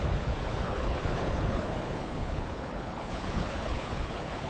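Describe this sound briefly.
Small ocean waves breaking and washing against the boulders of a rock groyne, with wind buffeting the microphone.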